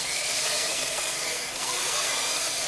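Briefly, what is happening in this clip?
Stihl battery-powered chainsaw cutting through a fallen tree's branches in two runs.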